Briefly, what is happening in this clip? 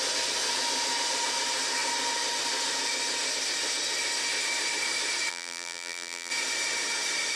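Bandsaw ripping through an oak block: a steady machine whine with the hiss of the blade cutting wood.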